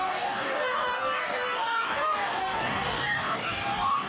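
Crowd of spectators shouting and cheering at a horse race, many voices overlapping, with the drumming of galloping hooves on the dirt track growing stronger in the second half.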